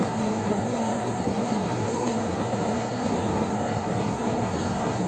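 Aquarium submersible pump and aeration running steadily: a constant hum with a watery hiss, and one short knock near the end.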